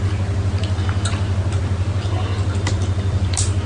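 Close-up eating sounds: scattered soft clicks and smacks of chewing and of fingers working rice and curry, with one sharper click about three and a half seconds in, over a steady low hum.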